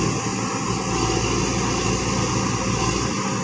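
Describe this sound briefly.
XGMA crawler excavator's diesel engine running steadily as it digs.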